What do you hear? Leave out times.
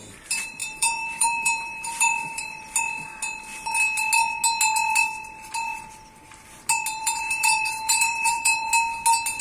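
A metal cowbell on a cow's neck ringing and clanking irregularly as the cow moves its head, with short quieter pauses.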